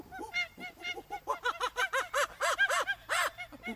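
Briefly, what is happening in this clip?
Imitated chimpanzee-style hooting calls.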